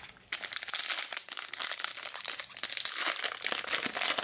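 Foil wrapper of a Bowman Draft Lite baseball card pack crinkling as it is handled and torn open. The crinkling starts about half a second in.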